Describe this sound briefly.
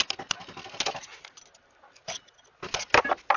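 A steel screwdriver clinking and scraping against the universal joint's bearing cap and yoke on a 1948 Chevrolet torque-tube drivetrain. The sound comes as irregular bursts of sharp metallic clicks and short scrapes.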